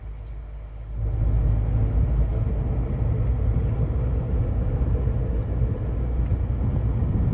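Low rumble of road and engine noise inside a moving SUV, which steps up sharply about a second in and then holds steady.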